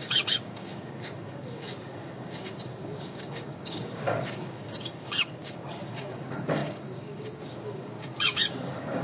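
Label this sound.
nestling bird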